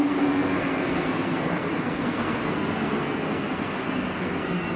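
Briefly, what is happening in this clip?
Santiago Metro NS-16 train running, with several whining tones gliding down in pitch as it slows.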